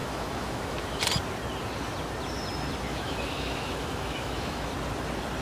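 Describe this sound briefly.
Outdoor ambience: small birds chirping now and then over a steady low rumble, with a few sharp clicks.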